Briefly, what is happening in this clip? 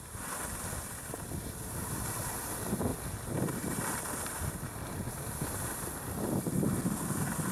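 Wind rushing over the microphone of a moving skier, with the hiss of skis sliding on packed snow.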